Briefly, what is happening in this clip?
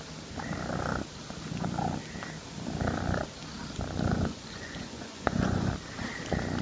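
Young grey tabby cat purring faintly, close up.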